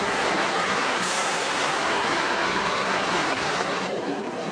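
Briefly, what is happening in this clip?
A train passing close by, its wheels rolling on the rails in a loud, steady noise.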